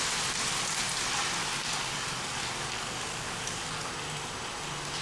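Beaten eggs poured into a hot pan of sautéed onions, tomatoes and capsicum in ghee, sizzling with a steady hiss that slowly fades.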